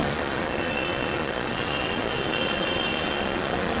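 Steady noise of vehicles in an enclosed car park, with a faint high whine for a couple of seconds in the middle.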